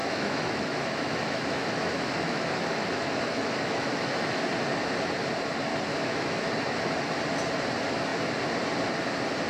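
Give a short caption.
Bombardier Innovia APM 100 people-mover car running steadily along its guideway, heard from inside the car: an even rumble and hiss of travel with a faint steady whine.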